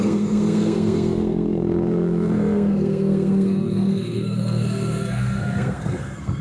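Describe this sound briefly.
Busy street traffic passing close by: motorcycle and minibus engines running. One engine grows louder late on as it passes near.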